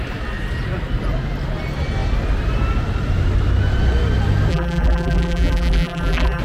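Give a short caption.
City street traffic.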